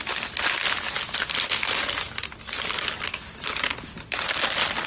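A mail-order shipping bag being opened and handled, its packaging rustling and crackling in a continuous run of small crackles that pauses briefly about halfway and again near the end.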